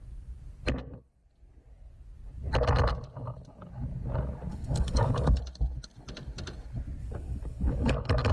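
Paintball markers firing in quick bursts of sharp pops, over a loud low rumbling on the camera's microphone.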